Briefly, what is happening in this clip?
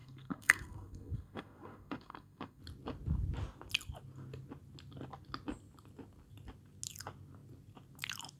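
Lumps of edible chalk being bitten and chewed, with repeated crisp crunches and crumbling.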